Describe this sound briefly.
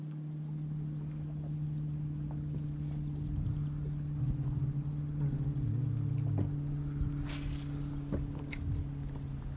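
A small boat's motor running steadily as the boat moves through the water.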